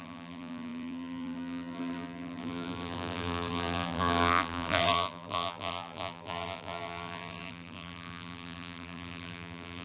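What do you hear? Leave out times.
Small two-stroke motorized bicycle and moped engines racing by, revving up and down in pitch.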